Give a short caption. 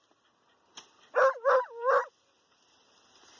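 Hunting hounds barking in quick runs of sharp barks at the mouth of an armadillo's burrow, baying at the quarry holed up underground. The runs come in clusters of three to seven barks, with short pauses between them.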